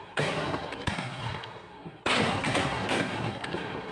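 Firecrackers exploding: three loud bangs, the third and loudest about halfway through, each trailing off in crackling and a rumble that dies away.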